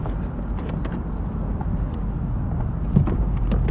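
Wind buffeting the microphone: a steady low rumble that grows slightly louder, with a few faint clicks.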